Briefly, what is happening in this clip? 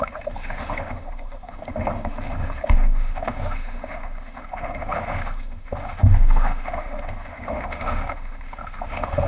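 Water trickling and gurgling along a kayak's hull as it moves through calm water, with a few sharp thumps.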